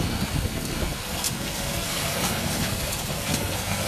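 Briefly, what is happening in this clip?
Claas tractor's diesel engine running steadily under load as it pulls a direct seed drill through grass ley.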